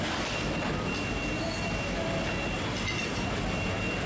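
Steady loud background din, a dense low rumble with a faint high steady tone running through it, with no separate knocks standing out.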